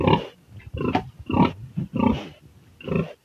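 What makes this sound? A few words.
pig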